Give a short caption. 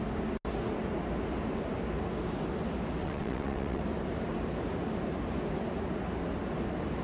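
Train running past on the railway.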